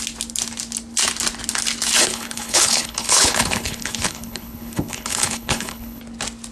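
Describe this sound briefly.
Foil wrapper of a 2019 Panini Certified football card pack crinkling and tearing as hands pull it open.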